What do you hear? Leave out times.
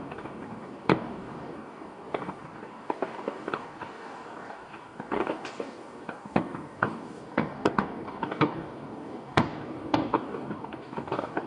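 Fireworks display heard from a distance: aerial shells bursting in many sharp bangs at irregular intervals.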